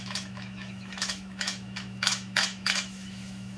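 A series of small, irregular metal clicks and taps as bolts and nuts are fitted into an L-shaped aluminium bracket on an IronRidge XR100 solar racking rail. A steady low hum runs underneath.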